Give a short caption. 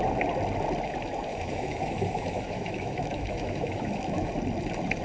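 Muffled, steady underwater rushing noise picked up by a camera in a waterproof housing, with a few faint clicks scattered through it.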